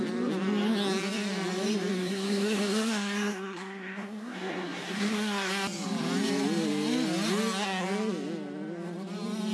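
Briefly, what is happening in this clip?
Two-stroke motocross bikes racing past, their engines revving up and down in repeated surges as the riders work the throttle through the turns and jumps, with more than one bike heard at once.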